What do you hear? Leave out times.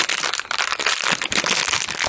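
Small plastic blind-bag packet crinkling and rustling in the hands as it is worked open, a continuous crackle of quick plastic clicks.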